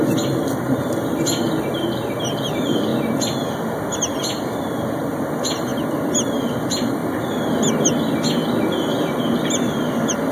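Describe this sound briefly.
Adult American robin calling near its nest.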